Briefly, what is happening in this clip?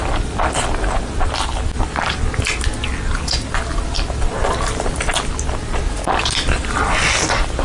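Close-miked eating sounds of mutton curry and rice eaten by hand: wet chewing, biting meat off the bone and repeated lip smacks and clicks.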